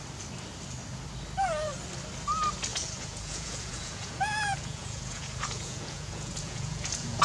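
Infant long-tailed macaque giving three short, pitched cries about one and a half, two and a half and four and a half seconds in, the first falling in pitch and the last arching up and down. A sharp click near the end is the loudest sound, over a steady low hum.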